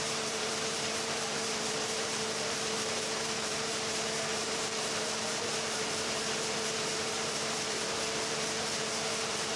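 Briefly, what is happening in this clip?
Engine-room noise of a Lobnitz-built triple-expansion reciprocating steam engine running at a steady speed: an even mechanical clatter and rush with a constant hum underneath.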